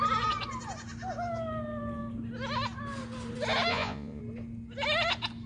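Goats bleating one after another, about five calls, some long and falling in pitch, others quavering, with some calls overlapping.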